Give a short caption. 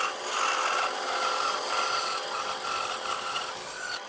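A hand-held electric drum sander runs with a steady whine as it sands a curved wooden arch. After a quieter stretch with a single sharp knock, a bandsaw cuts steadily through a thick wooden block along a curve, the loudest sound here.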